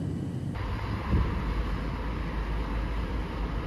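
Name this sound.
car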